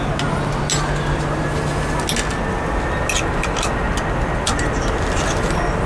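A few short, sharp metallic clicks of small sailing-winch parts being handled and fitted, spaced irregularly over a steady low background hum.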